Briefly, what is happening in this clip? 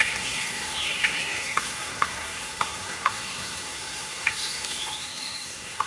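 Steady rain.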